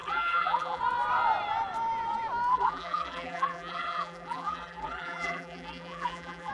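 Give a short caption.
Several high women's voices shouting and calling out over one another without a break, the indistinct on-field calls of women's lacrosse players during play.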